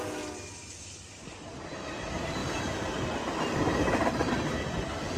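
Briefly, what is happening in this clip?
Freight locomotive horn, a multi-tone chord.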